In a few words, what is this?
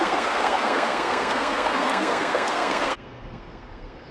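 ambient noise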